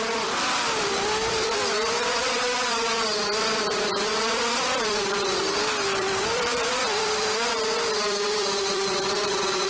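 Four Maytech 1806 2300 kV brushless motors of a 250-size FPV racing quadcopter whining in flight, heard from the camera on the quad. The pitch keeps rising and falling with the throttle as it banks and swoops low over the ground.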